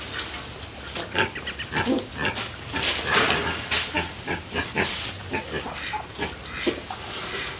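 Excited pot-bellied pigs grunting in a run of short, irregular grunts, with hay rustling as it is put into their pen.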